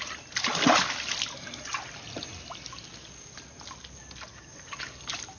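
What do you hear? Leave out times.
River water sloshing, trickling and dripping as a fishing net is hauled up.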